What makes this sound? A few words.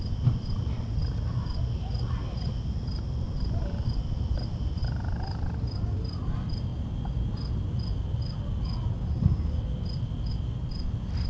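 cricket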